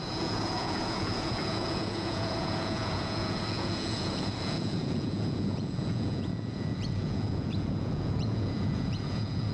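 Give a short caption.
A Bombardier Flexity 2 light-rail tram running past close by.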